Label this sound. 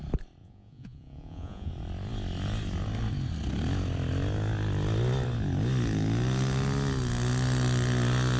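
motorcycle engine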